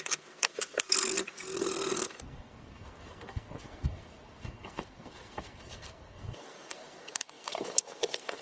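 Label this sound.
orbital sander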